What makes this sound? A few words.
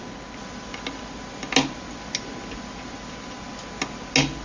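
lock picking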